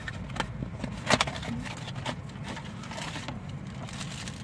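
Foil blind-bag pouch being torn open and crinkled by hand: several short, sharp crackles at irregular moments over a steady low hum.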